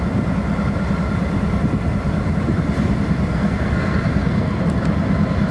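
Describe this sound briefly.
Diesel freight locomotives, led by a GE Dash 9-40CW, running at low throttle as the train creeps forward.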